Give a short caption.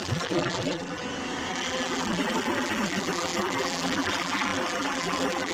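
Tata Hitachi 200 tracked excavator's diesel engine running steadily under load while it digs broken rock.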